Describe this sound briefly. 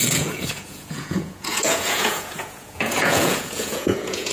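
Handling noises from multimeter test leads and cords being picked up and moved on a workbench: a few irregular knocks and rustles.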